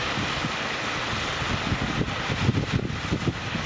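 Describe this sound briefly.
Steady rushing and splashing of water jets from a floating jet venturi aerator, with wind buffeting the microphone in irregular low rumbles.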